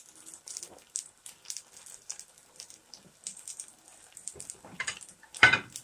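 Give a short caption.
Gram-flour roti batter frying in oil in a pan, crackling with small scattered pops.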